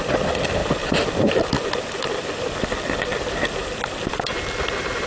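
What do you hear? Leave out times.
Steady wind and surf hiss on an open beach.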